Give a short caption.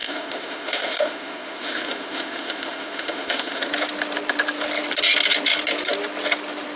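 Paper being creased and folded by hand on a workbench.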